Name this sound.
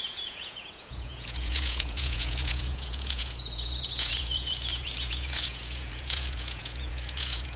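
chain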